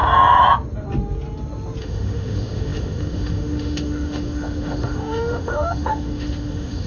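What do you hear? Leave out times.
Hens clucking.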